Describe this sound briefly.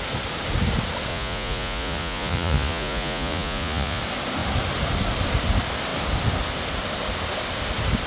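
Waterfall pouring steadily: a dense, even rush of falling water, with irregular low thumps underneath.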